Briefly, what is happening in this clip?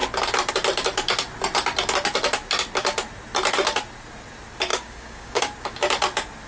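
Typing on an IBM 5251 beam spring keyboard.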